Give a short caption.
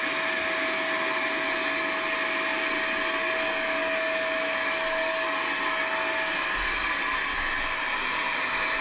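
Vacuum cleaner running steadily with a constant whine, sucking the air out of a plastic film wrapped around a foam cushion so the foam compresses for stuffing into its cover.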